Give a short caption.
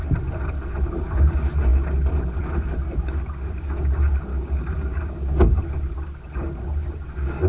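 Wind buffeting the microphone and water rushing along the hull of a Thistle sailing dinghy under sail, with a few sharp knocks.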